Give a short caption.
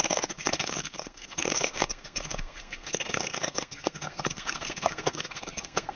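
Metal spoon stirring and scraping a thick, creamy mixture in a glass bowl: faint, quick scraping and clicking strokes.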